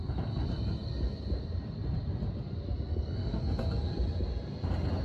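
Bombardier Flexity low-floor tram passing close by, its running gear rumbling with a steady high squeal from the wheels on the curving track. A couple of sharp clacks come near the end as the rumble builds.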